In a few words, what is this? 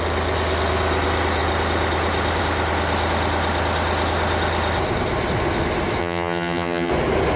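diesel engine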